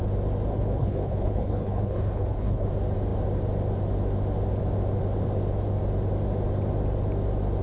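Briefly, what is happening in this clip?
Cessna 172's engine and propeller running at idle through the landing flare and touchdown.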